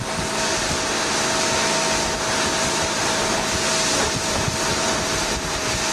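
Tow boat's engine running steadily at planing speed, mixed with wind and rushing water, heard from aboard the boat: a constant noisy drone with a faint steady whine through it.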